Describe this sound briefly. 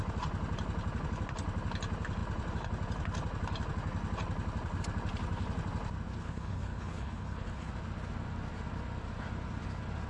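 Red 4x4 ATV engine idling steadily, with the metal height adjuster of a homemade snowplow blade being worked by hand.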